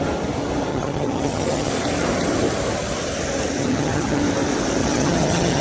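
Wind rushing over the microphone of a moving electric bike, with ocean surf washing behind it and a faint steady hum under both. The wind rumble grows louder about five seconds in.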